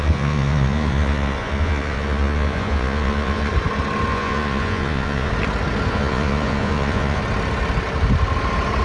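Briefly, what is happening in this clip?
Honda Acty HA4 kei truck's small three-cylinder engine idling steadily, with occasional crunches of footsteps on gravel.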